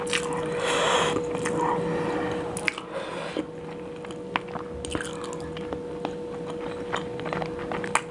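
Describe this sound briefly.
Close-miked chewing of a mouthful of biryani rice eaten by hand, with many small wet mouth clicks and smacks.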